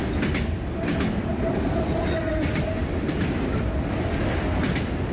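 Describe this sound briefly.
Freight train of autorack cars rolling past: a steady rumble of steel wheels on rail, broken by repeated clicks as the wheels cross rail joints.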